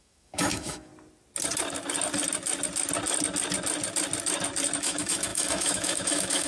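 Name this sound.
sewing machine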